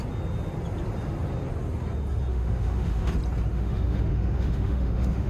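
Truck's diesel engine running with road noise, heard from inside the cab while driving, getting a little louder about four seconds in.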